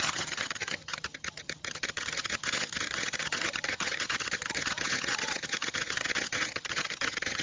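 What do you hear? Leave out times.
Fireworks crackling: a dense, rapid, continuous string of small pops from glittering crackle effects.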